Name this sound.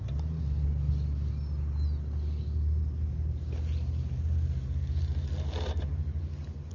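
vehicle engine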